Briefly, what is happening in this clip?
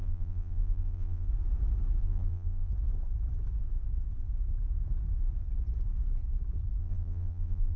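A 4x4 vehicle driving slowly up a gravel trail: a steady low rumble of the engine and tyres on loose stone, with a faint engine hum above it.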